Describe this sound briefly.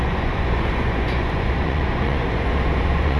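Diesel engine and road noise of a heavy International rollback tow truck driving, heard from inside the cab as a steady low drone. The drone changes abruptly a few times, with a few sharp ticks later on.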